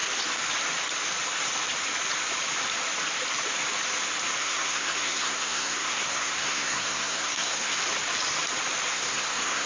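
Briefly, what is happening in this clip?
Steady rush of flowing water.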